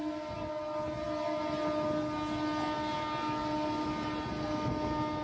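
Three-phase MEMU electric train passing at speed close by: a steady rumble and rattle of the coaches on the rails, with a steady whine running through it.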